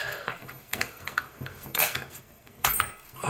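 Plastic and metal parts of an airsoft electric pistol being handled, clicking and rattling as the gearbox is worked loose from the frame, with a sharp click about two and a half seconds in and a louder scraping rustle near the end.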